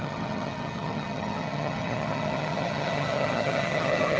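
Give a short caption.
PKP Intercity EU44 Husarz (Siemens EuroSprinter) electric locomotive approaching with its passenger train: a steady electric whine with several tones over running noise, growing steadily louder as it draws near.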